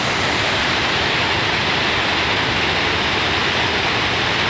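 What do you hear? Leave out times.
River water pouring over a low dam's spillway, a loud, steady rush of falling whitewater that keeps up without change.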